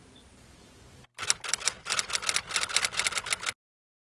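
A rapid run of sharp clicks like typewriter keys, about eight a second, starting abruptly about a second in and cutting off suddenly into dead silence near the end. Before it there is only faint room tone.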